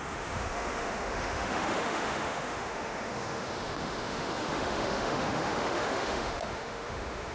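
Ocean surf breaking and washing up a sandy beach, swelling twice, with a single sharp click a little before the end.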